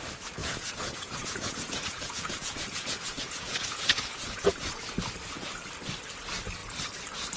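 ASMR hair-scratching sounds: quick, repeated scratching and rubbing strokes close to the microphone, with a few sharper ticks in the middle and a faint trickle of stream water behind.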